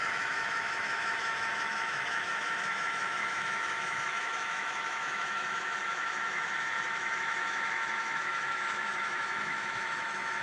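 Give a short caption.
HO scale model train running steadily on the layout track.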